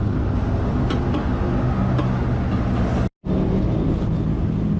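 Portable electric tyre inflator running with a steady motor hum while pumping up a motorcycle tyre that keeps losing air. The sound cuts out for a moment a little past halfway, then carries on.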